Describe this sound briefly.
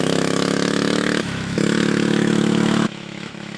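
Methanol-burning Tillotson 236cc single-cylinder engine on a stretched Mega Moto mini bike, running under way as the bike is ridden, its pitch rising and falling as the rider gets on and off the throttle.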